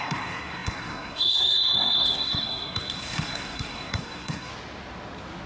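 Volleyball bounced on the gym floor, about two thuds a second. About one and a half seconds in, the referee's whistle sounds one long blast that fades out, the signal to serve.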